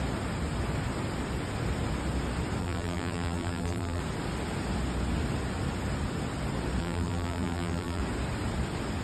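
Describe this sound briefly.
Cedar Falls, a tall waterfall plunging into its pool, making a steady, unbroken rush of falling water.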